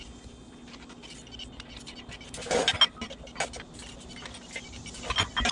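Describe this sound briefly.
Hand tools clicking and clinking on the valve gear of a VW Type 1 air-cooled engine while the valve lash is set, in scattered irregular taps.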